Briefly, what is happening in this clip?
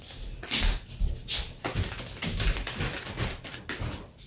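A deck of tarot cards being shuffled by hand, overhand, with soft rustling and a few sharp, irregularly spaced taps and slaps of the cards.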